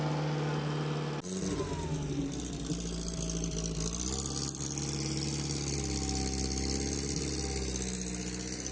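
A vehicle engine running steadily. Its pitch drops and then rises again partway through as the engine speed changes.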